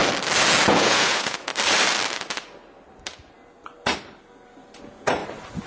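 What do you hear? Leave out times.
Pyragric consumer fireworks firing.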